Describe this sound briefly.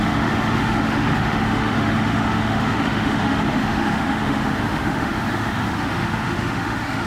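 Claas Lexion 530 combine harvester cutting wheat with its Claas C540 header.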